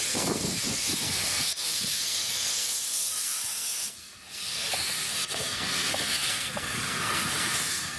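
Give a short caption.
Narrow-gauge steam locomotive hissing loudly, steam blowing out around its cylinders as it moves off.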